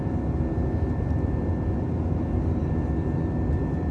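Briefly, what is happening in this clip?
Cabin noise of an Airbus A320 heard from a window seat beside the wing during climb-out: the jet engines' steady drone and the rush of air, with a thin steady high whine running through it.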